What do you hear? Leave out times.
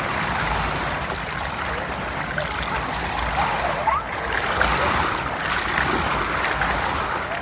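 Pool water splashing and lapping as a person swims along the edge of the pool.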